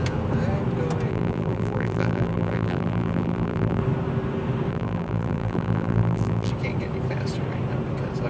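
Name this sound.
car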